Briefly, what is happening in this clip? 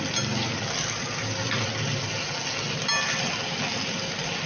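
Sliced potatoes shallow-frying in oil on a tawa with a steady sizzle. A metal fork clinks against the pan a few times as the pieces are turned, each clink ringing briefly.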